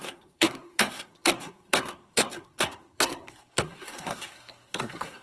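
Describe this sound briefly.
A wooden stick jabbed again and again into the frozen surface of a galvanized metal stock tank to break the ice on the animals' drinking water.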